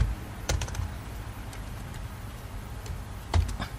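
A few scattered, sharp clicks from working a computer: one just after the start, a quick pair under a second in, and another pair near the end.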